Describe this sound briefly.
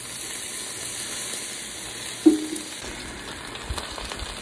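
Tongs clicking and knocking as scallops are laid on a Ninja Foodi Grill's grill grate.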